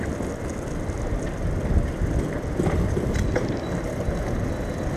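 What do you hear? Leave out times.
Specialized Crosstrail hybrid bicycle ridden over wet paving: a low rumble of tyres and wind on the microphone, with a few light clicks and rattles.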